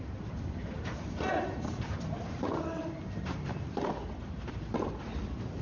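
Tennis ball struck back and forth by racquets in a baseline rally: four sharp hits a little over a second apart.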